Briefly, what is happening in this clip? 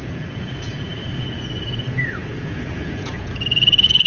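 Caged sirtu (cipoh, common iora) singing.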